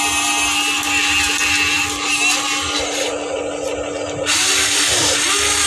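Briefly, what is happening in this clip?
Electric motors and gearboxes of a Huina 1593 RC excavator whirring as the boom, arm and bucket move through sand.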